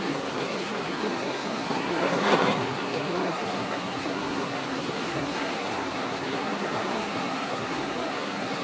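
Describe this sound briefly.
Heavy rain falling on a moving car's roof and windows, heard inside the cabin, with a steady hiss of tyres on the flooded road.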